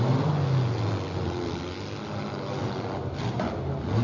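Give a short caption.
Engines of modified compact pickup demolition-derby trucks revving hard, their pitch sweeping up and down again and again over a steady low engine drone.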